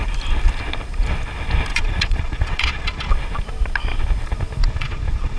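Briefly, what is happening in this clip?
Wind buffeting an action-camera microphone and water moving against a paddleboard at sea, a steady low rumble.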